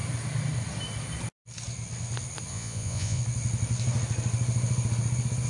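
Low engine rumble of a vehicle running nearby, steady with a fast pulse, swelling louder past the middle. A steady high insect buzz runs underneath. The sound cuts out for a moment about one and a half seconds in.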